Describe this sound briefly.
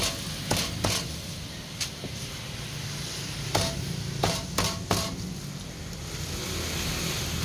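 Meat cleaver chopping a roasted duck on a cutting board: irregular sharp chops, over a steady low background rumble.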